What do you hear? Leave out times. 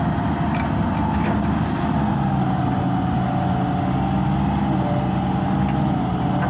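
Hitachi EX200 long-reach excavator's diesel engine running steadily as the machine works.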